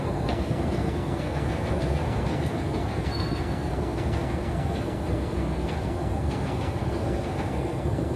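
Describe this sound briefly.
Long subway-station escalator running, a steady mechanical rumble with a constant low hum and scattered faint clicks from the moving steps.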